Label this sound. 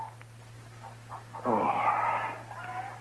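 sigh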